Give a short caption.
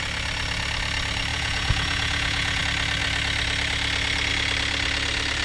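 Caterpillar 242B3 skid steer's diesel engine idling steadily.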